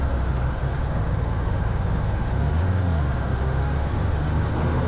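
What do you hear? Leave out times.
Kawasaki ZX-10R's inline four-cylinder engine pulling away at low revs and accelerating through the gears.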